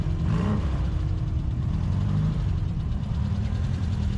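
The air-cooled Volkswagen 1600 flat-four of an MP Lafer roadster running at low revs, a steady low rumble that eases off a little after about three seconds as the car moves off.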